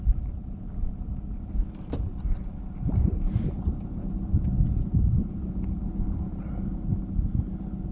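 Outboard motor running steadily with a low hum, with wind rumbling on the microphone and a few short knocks.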